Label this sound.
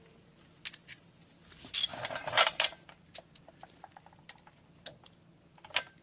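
ratchet wrench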